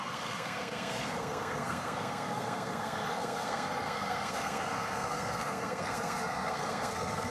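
Hand-held MAPP gas torch burning with a steady, even hiss, its flame played onto a pile of insulation.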